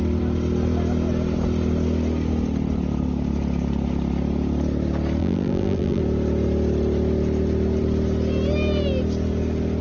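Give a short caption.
Engine of an open side-by-side utility vehicle running while it drives.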